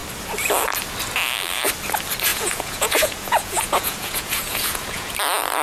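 Two-day-old chocolate Labrador Retriever puppies making faint, short squeaks and whimpers, with one louder cry a little after four and a half seconds in.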